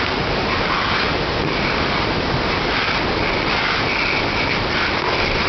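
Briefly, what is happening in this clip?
A cat sniffing in short, soft puffs close to the microphone, with light rustling and a few sharp knocks from handling.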